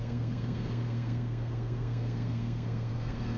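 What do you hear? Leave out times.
Pipistrel Alpha Electro's electric motor and propeller at takeoff power on the takeoff roll: a loud, steady low hum over an even rushing noise.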